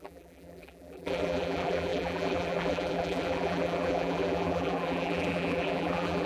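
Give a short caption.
Mountain bike on a dirt singletrack heard from its on-board camera.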